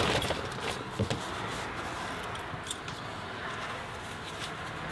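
Things being handled in a car's open rear hatch: a loud clattering knock right at the start, then two quick sharp knocks a little over a second in, over a steady outdoor background hum.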